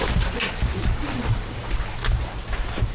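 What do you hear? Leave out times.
Goats pulling at and chewing fresh-cut grass at a feeder: continuous rustling and crackling of the grass with many small crunching clicks, over low rumbling thumps on the microphone.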